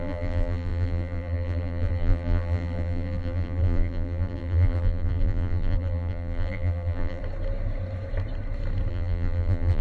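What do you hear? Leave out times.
Ford Sierra Cosworth 4x4's turbocharged two-litre four-cylinder engine heard from inside the cabin, running hard at speed on a gravel stage. Scattered clicks of gravel hit the car's body and underside.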